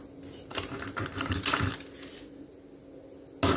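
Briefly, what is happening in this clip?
Small plastic toy parts clicking and scraping against each other as they are handled, with light rustling of a paper leaflet.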